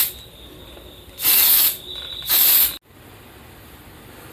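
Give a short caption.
Aerosol spray can hissing in about seven short bursts as black paint is sprayed onto a bowling shoe's midsole, with a few small clicks between.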